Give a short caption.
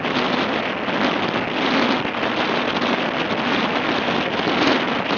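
Steady wind rushing over the microphone of a moving motorcycle, mixed with the hum of engine and tyre noise.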